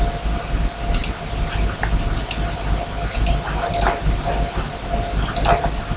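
Computer mouse clicking, about seven separate clicks a second or so apart, over a faint steady hum.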